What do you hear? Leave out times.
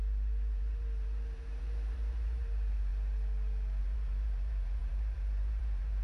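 BMW M8 Competition's twin-turbo V8 starting.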